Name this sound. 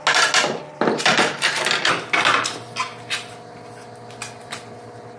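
wooden boards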